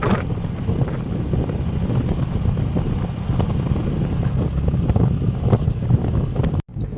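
Wind buffeting the phone's microphone on a moving motorcycle, a loud, steady rush with road noise under it. It cuts out for an instant about six and a half seconds in, then the wind noise carries on.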